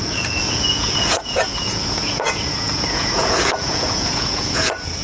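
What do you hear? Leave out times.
Chef's knife chopping a round Thai eggplant on a plastic cutting board.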